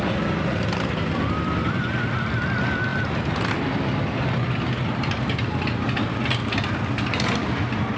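Motorcycle engines running steadily at a busy street gathering, a continuous low rumble. A brief wavering high tone sounds over it from about one and a half seconds in.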